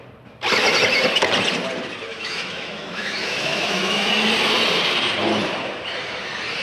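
Two radio-controlled monster trucks launching from the start line about half a second in, then racing with a steady high whine that swells and dips as they speed up and slow down.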